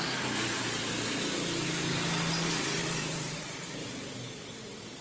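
A motor vehicle engine hums steadily nearby, swelling to a peak about two and a half seconds in and then fading away.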